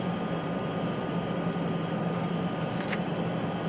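Steady low background hum with a thin steady tone above it, and a sharp click of glassware about three seconds in as a glass pipette and sample tube are handled.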